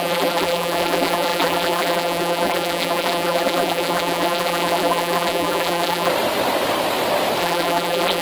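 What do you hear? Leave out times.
Himalayan river water rushing steadily, an even, unchanging rush.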